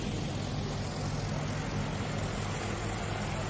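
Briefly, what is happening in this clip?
A light training aircraft's piston engine and propeller running steadily at idle, an even low hum.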